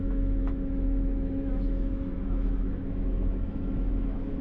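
Diesel passenger train's underfloor engine running steadily, heard inside the carriage as a constant low rumble with a steady droning hum.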